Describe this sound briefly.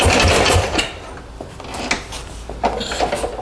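Kick-starting a 1936 Calthorpe M4 500 cc OHV single-cylinder motorcycle.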